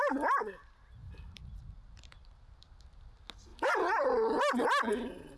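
Saluki barking while rearing and lunging on its lead, typical of its reactivity toward other dogs: a short run of barks at the start, then a second run about four seconds in.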